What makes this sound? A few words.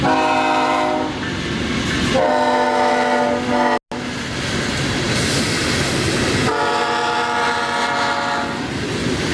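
freight train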